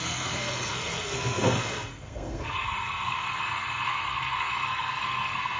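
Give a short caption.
Haas VF-3SS CNC vertical machining center running through moves.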